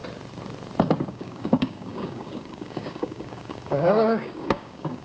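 A few sharp knocks, at about a half, one and a half and four seconds in, from the wooden box being handled at the table. A man's short vocal exclamation comes a little before the last knock.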